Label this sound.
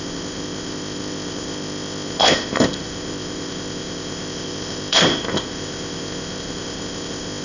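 plastic parts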